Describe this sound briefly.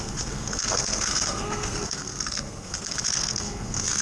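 WRM 2021 3x3 speed cube being turned at speedsolving pace: plastic layers clicking and clacking in quick bursts, with brief lulls between groups of turns.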